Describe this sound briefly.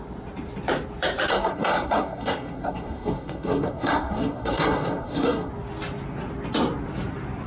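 Phillips screwdriver backing out the screws that hold a front-load washer's top lid, with scattered irregular clicks and taps of the tool and screws against the plastic bracket and cabinet.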